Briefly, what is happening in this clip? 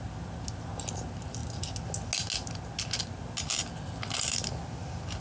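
Small wet beach stones clicking against each other and against a glass dish as fingers pick through them.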